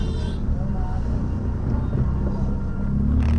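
Steady low engine and road rumble of a moving vehicle.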